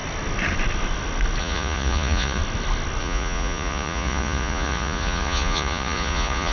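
Shallow tidal water sloshing and lapping as people wade and dig by hand in the mud, with scattered small splashes and clicks and a low wind rumble on the microphone.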